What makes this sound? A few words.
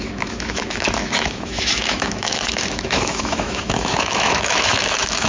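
plastic packaging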